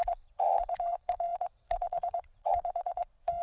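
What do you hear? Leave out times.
Morse code (CW) from a Yaesu FT-818ND transceiver's speaker: a single tone of about 700 Hz over hiss of a narrow filter.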